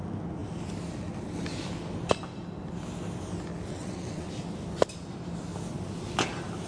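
Three sharp knocks of hard plastic, a couple of seconds apart, as a young chimpanzee handles and pulls at a plastic ride-on toy horse, over a steady low hum.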